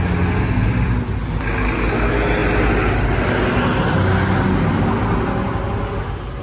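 A road vehicle passing close by, its engine and tyre noise swelling to a peak in the middle and then fading.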